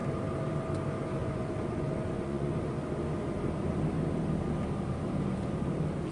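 Semi-truck's diesel engine running at low speed under light load, heard from inside the cab as a steady low rumble with a faint steady whine above it.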